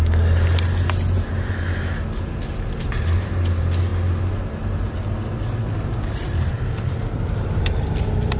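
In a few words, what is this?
car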